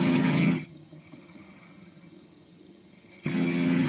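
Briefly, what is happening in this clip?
A person snoring.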